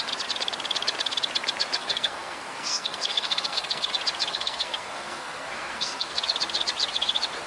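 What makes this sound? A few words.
bird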